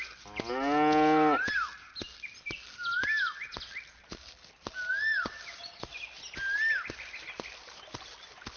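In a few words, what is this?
cow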